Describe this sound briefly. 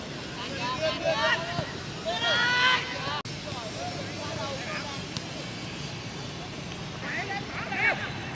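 Players shouting short calls to each other during play over a steady background rumble.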